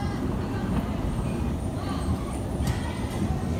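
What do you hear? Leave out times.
Bumper car in motion on the track: a steady low rumble from the car running over the floor, with occasional sharp clicks.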